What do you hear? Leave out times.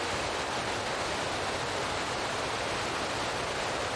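Steady, even rushing noise, like hiss or running water.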